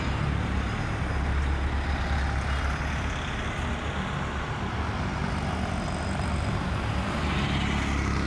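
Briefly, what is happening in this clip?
City road traffic.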